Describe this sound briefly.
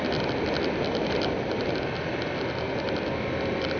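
Buell 1125R motorcycle riding at speed, heard through a bike-mounted camera: a steady rush of wind and road noise over the engine, with a constant fine crackle or rattle.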